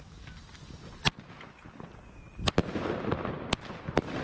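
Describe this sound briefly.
Katan Thunder King firecrackers going off one after another.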